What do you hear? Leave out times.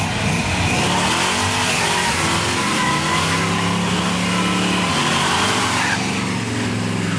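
Drag-racing vehicle engine at full throttle accelerating down the strip, its pitch climbing and dropping back in steps as it shifts gears.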